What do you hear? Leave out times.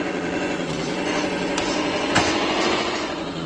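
Simulated truck engine sound from an ESP32 RC engine sound controller, played through a small speaker on a WPL B36 Ural 4320 RC truck.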